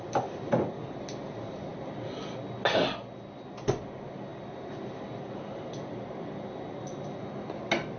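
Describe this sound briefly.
Haggis slice and egg frying in pans on a gas hob, a steady sizzle, broken by a few short knocks and clacks of pans and utensils on the metal hob.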